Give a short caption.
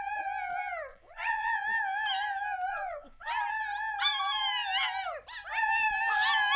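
A small dog and children howling together.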